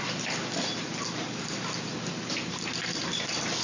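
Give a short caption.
An English springer spaniel and a puppy play-wrestling on carpet: faint scuffling and short dog noises.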